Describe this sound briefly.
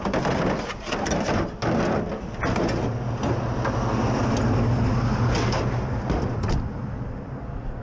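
Metal scrap clanking, knocking and scraping as a black steel frame is forced into a minivan's packed cargo area.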